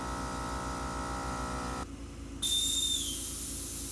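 Viair air-suspension compressor running with a steady, pulsing hum, which cuts off about two seconds in. A hiss of air with a high whistle follows as air is let out of the suspension.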